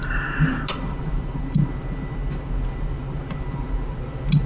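A few sharp, separate computer mouse clicks, about five spread unevenly over several seconds, picked up faintly by the desk microphone while colour values are set in a software colour picker.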